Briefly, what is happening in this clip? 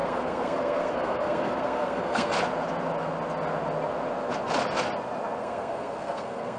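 Iveco Urbanway city bus driving, heard from the driver's cab: a steady run of engine and road noise broken by several sharp knocks or rattles.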